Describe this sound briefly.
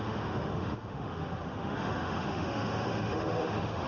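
Freight train cars rolling past, a steady rumble of steel wheels on the rails.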